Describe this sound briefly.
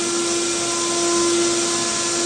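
Single-disc rotary floor sander running across a bare pine floor, its dust hose drawing through a shop vacuum.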